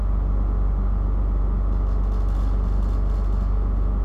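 Steady low background hum with an even hiss, and a short run of faint high ticks about halfway through.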